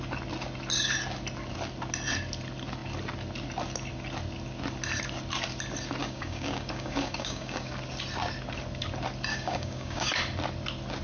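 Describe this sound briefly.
Spoons and forks clinking and scraping against plates and bowls in scattered clicks, with chewing close to a clip-on microphone, over a steady low hum.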